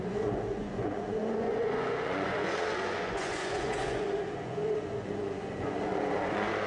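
Jaguar F-Type's engine and exhaust heard from inside the car as it drives through a road tunnel. The engine note rises and falls as it accelerates and eases off, with the tunnel walls echoing it.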